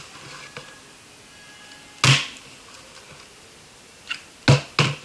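Plastic water bottle flipped and landing on a laminate floor: one sharp thud about two seconds in, then two more in quick succession about four and a half seconds in as it lands and tips over. A child's voice starts near the end.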